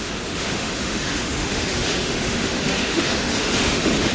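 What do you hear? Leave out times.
Diesel-hauled freight train passing close by, its wheels clattering over the rail joints.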